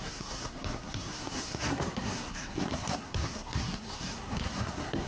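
Chalk writing on a blackboard: irregular scratchy strokes and sharp taps as letters are drawn one after another.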